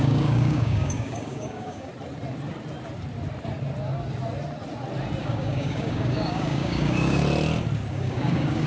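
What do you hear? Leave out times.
Crowded market street: motorcycle engines running and passing close by, swelling and fading, over the chatter of many people.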